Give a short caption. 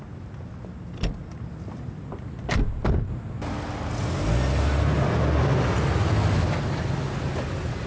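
A few sharp knocks.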